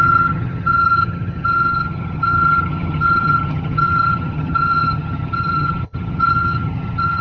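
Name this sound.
backup alarm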